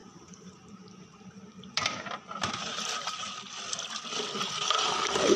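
Beef pieces cooking in oil in a large aluminium pot over a wood fire, stirred with a long ladle. A steady sizzling hiss starts suddenly about two seconds in and grows louder towards the end.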